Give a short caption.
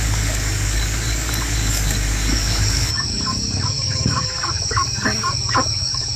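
Outdoor ambience with bird calls and a steady high-pitched hum, changing abruptly several times. A few sharp knocks stand out.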